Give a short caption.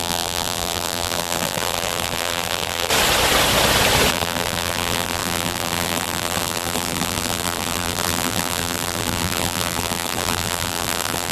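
A small waterfall spilling over rocks.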